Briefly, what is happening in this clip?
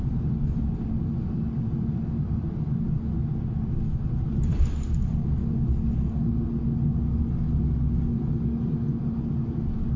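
Cabin noise of a moving LiAZ 5292.67 natural-gas city bus.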